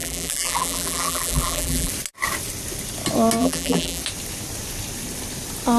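Capsicum and onions sizzling in hot oil in an iron kadai, with a ladle scraping and clicking against the pan as they are stirred. Two short cries with a rising pitch come through, one about halfway and one near the end.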